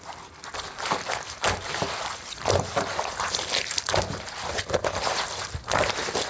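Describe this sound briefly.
A soaking-wet dish towel slapped down and wiped across a wooden table.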